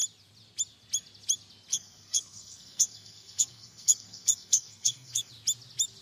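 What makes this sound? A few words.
songbird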